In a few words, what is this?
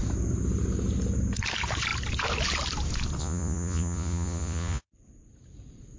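water splash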